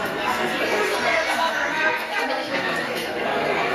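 Many people talking at once in a large room: a steady hubbub of overlapping conversation with no single voice standing out.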